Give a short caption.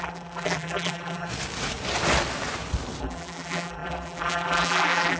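A sudsy sponge squeezed and kneaded in a sink of soapy water.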